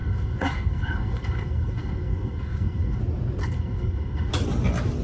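A thrown fixed-blade knife, a QSP Canary, hitting a wooden target board with one sharp thunk about half a second in.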